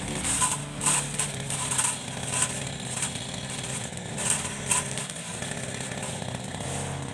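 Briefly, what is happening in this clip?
Backpack brush cutter engine running at high speed while its cutting head slices through tall grass and weeds, the engine pitch wavering as it takes the load.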